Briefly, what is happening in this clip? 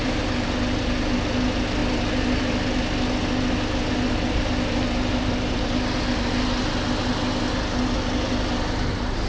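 Idling vehicle engines: a steady, unchanging mechanical hum with a constant low drone.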